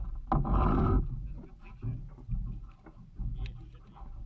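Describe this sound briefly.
Water slapping against a small boat's hull, with wind rumbling on the microphone.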